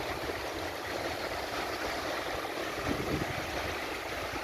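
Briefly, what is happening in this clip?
Shallow sea surf washing steadily over the sand, with wind buffeting the microphone.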